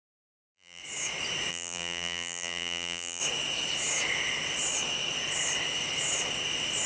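Silence for about a second, then steady insect chirping: a continuous high trill with a sharper chirp repeating about every two-thirds of a second.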